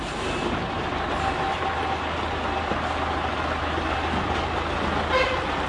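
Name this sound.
reversing beeper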